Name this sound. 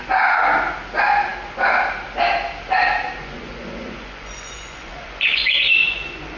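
dog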